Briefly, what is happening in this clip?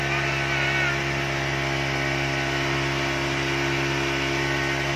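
Speedboat engine running steadily at cruising speed, a constant hum with the noisy rush of water and wind over it.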